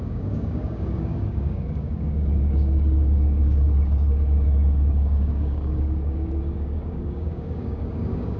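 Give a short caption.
Onboard a 2001 Scania L94UB city bus under way: the rear-mounted nine-litre diesel engine drones low, swelling louder several times and rising and falling in pitch as the bus pulls away and runs up through the gears.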